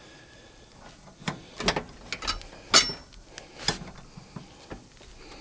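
A breaker bar and 9/16 socket clicking and knocking on a riding mower's blade bolt as it is strained to break the tight bolt loose: about five sharp metallic knocks at uneven intervals, the loudest about three seconds in.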